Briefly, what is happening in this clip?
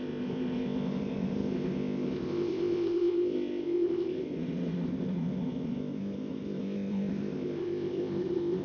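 2016 Yamaha XSR900's 847 cc inline-three engine running through a Scorpion slip-on exhaust under way, heard from on the bike.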